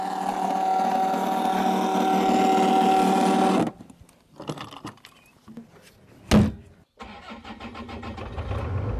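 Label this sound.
excavator engine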